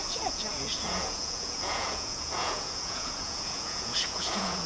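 Steady, high-pitched insect chorus, with a few faint, short sliding calls beneath it.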